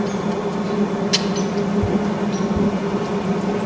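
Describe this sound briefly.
A steady low buzzing hum, with a few faint sharp clicks scattered through it as a Douglas squirrel gnaws scales off a fir cone.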